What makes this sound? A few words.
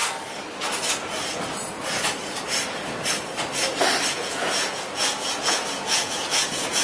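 bone saw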